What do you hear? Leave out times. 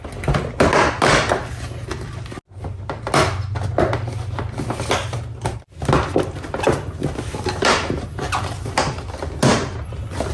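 Plastic fog light bracket being pushed and pried into a car's front bumper cover: irregular sharp clicks and knocks of plastic, with a few brief silent gaps.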